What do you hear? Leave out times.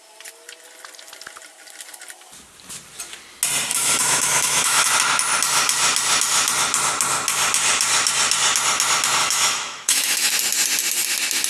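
Hand-lever sheet-metal shrinker clamped in a bench vise clicking and clanking as a steel panel is worked through its jaws.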